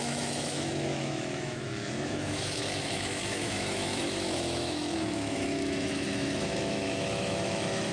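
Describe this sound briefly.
Lifted mud-bogging truck's engine running hard and revving as it churns through a mud pit. Its pitch sags and climbs back several times as the revs rise and fall.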